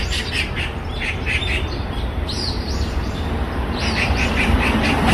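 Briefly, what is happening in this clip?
Small birds chirping in quick repeated trills over a steady low background rumble.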